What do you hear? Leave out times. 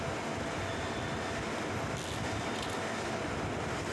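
Steady rumbling background noise with a few light clicks of small plastic parts being handled.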